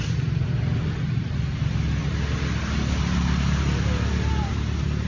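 A motor vehicle's engine running nearby, a steady low rumble that swells about three seconds in and then eases.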